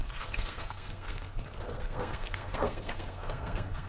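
Close-miked wet slurping and mouth sounds of bone marrow being sucked out of a roasted marrow bone through a straw, in a string of short, uneven sucks and smacks.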